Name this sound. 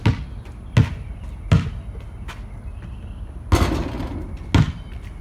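basketball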